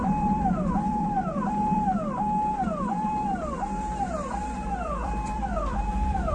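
Ambulance siren sounding in an even repeating cycle, a held note that falls away in pitch about every 0.7 s. Under it is the low rumble of the car's engine and road noise, heard from inside the cabin.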